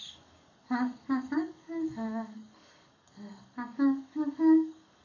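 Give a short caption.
A woman humming a tune in a run of short, separate notes.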